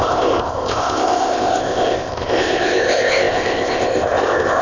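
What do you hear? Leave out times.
Small RC crawler's motor and drivetrain running as it drives over dirt, the whine wavering in pitch as the throttle changes, with short breaks where the sound cuts.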